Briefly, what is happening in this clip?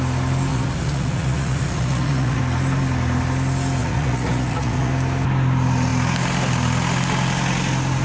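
JCB 3DX backhoe loader's diesel engine running steadily, heard from inside the cab, its speed dipping briefly a few times.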